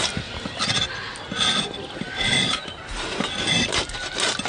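A large katla fish being cut into pieces on a bonti, the fixed upright blade: irregular crunching and scraping of flesh and bone against the blade, with sharp clicks, the loudest a little past four seconds in.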